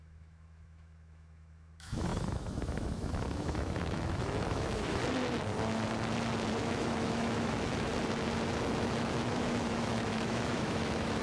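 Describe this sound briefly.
Motors and propellers of a home-built 350-size quadcopter, heard from its onboard camera.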